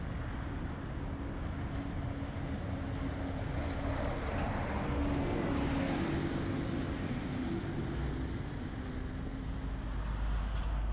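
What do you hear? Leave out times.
Street traffic on a city bus corridor: diesel buses and cars running past with steady road and tyre noise.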